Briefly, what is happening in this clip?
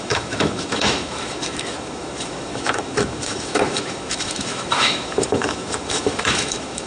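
Plastic push-pin retainers being pressed into a car's plastic radiator cover.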